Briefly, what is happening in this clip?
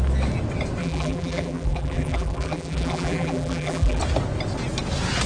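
Car cabin with the engine running low and steady while in reverse, and a faint, regular ticking.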